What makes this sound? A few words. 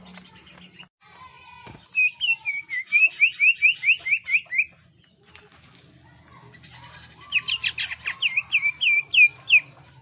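leafbird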